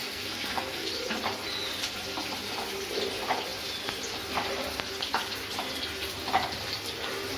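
Sliced onions frying in hot oil in a non-stick kadai with a steady sizzle. Irregular light clicks and scrapes come from the wooden spatula stirring them.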